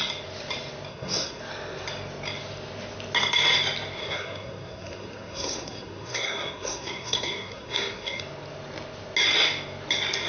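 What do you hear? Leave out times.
Metal spoons, a fork and chopsticks clinking and scraping against a glass bowl and ceramic plates during a meal: scattered sharp clicks with busier flurries several times, over a steady low hum.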